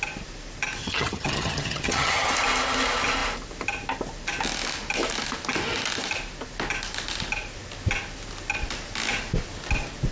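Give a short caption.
Clock ticking steadily and faintly.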